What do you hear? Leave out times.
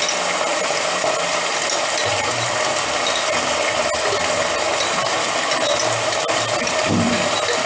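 Meat sauce sizzling in a stainless steel pot, with repeated clinks and scrapes of a spoon scooping ready-made tomato sauce out of a jar into the pot.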